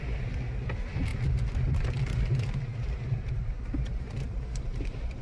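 Car engine running as the car drives over a stony river bed: a steady low rumble with scattered clicks and knocks.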